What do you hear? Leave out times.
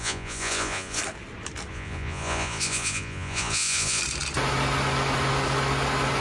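Coffee beans rattling and clinking as they are poured out, in scattered bursts.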